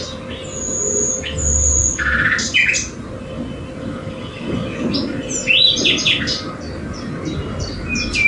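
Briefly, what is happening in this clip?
Small birds chirping and trilling, in many short high calls and quick repeated trills.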